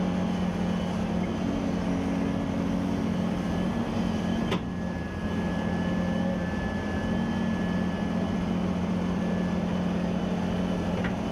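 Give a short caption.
Cat 323 hydraulic excavator's diesel engine and hydraulics running steadily under load while it swings and dumps buckets of dirt into an articulated dump truck. The hum's note shifts a few times, a faint high whine comes and goes, and there are four sharp clicks.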